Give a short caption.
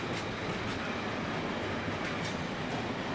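Flatcars loaded with shipping containers, part of a long freight train, rolling past close by: a steady rumble with the clickety-clack of wheels over the rail joints.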